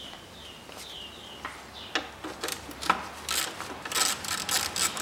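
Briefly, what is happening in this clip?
Metal clicking and clatter of hand tools as the bolts of the engine's upper timing-belt cover are worked loose with a hex key.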